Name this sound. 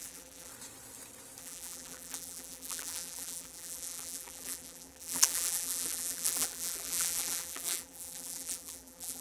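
bubble wrap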